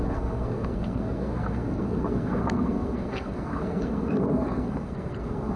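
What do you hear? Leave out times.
Steady low rumble of wind and water lapping at the bank, swelling and easing, with a few faint scattered clicks.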